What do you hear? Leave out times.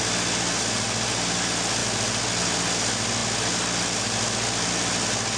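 Arc welding with a stick electrode: the arc crackles and hisses steadily over the loud, even hum of the mains welding transformer.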